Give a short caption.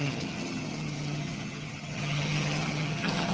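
A Willys-type jeep's engine revving up and down in repeated surges as it climbs a loose gravel mound. Its tyres spin and spray dirt and stones, with a few sharp knocks from the rocks.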